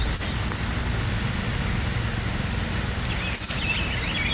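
Outdoor ambience: a steady low rumble, a faint steady high insect drone, and a few short bird chirps near the end.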